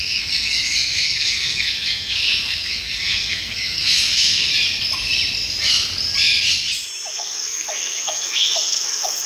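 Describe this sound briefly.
Tropical forest ambience of many birds calling over a steady high insect drone: sharp downward-swept calls, quick runs of chirps and a fast pulsing trill.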